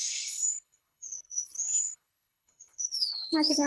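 High-speed dental air-turbine handpiece: a high whine that spins up sharply at the start with a hiss of air and water spray, stops twice briefly, then runs again, sinking in pitch about three seconds in and climbing back. The handpiece is cutting away an old restoration on the tooth.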